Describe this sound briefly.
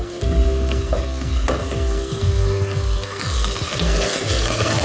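Flaked tuna and chopped vegetables sizzling in oil in a metal pot as a wooden spoon stirs and scrapes through them.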